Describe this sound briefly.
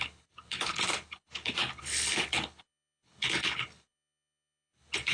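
Typing on a computer keyboard: short bursts of rapid keystrokes separated by pauses of silence.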